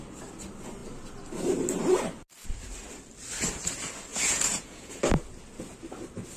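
A zipper being pulled in several short scraping strokes, followed by a single sharp click about four and a half seconds in.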